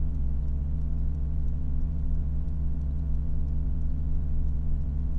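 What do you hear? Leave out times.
Hotpoint Aquarius washing machine giving a loud, steady mains hum while its drum stands still in water, during the soak and heating stage of the hand wash cycle.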